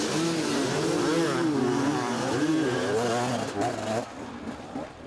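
Hard enduro motorcycle engine revving, the throttle worked on and off so the pitch swings rapidly up and down. It falls away about four seconds in.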